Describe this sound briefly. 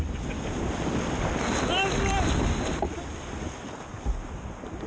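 Rushing whitewater and wind buffeting the microphone as stand-up paddleboards ride a breaking wave.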